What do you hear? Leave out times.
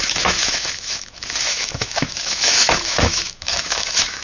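A cardboard box being opened by hand and the white plastic wrapping around the receiver inside crinkled and pulled about, in irregular rustles and crackles.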